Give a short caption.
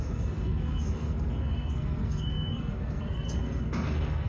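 Outdoor background of a steady low rumble with scattered short, high bird chirps.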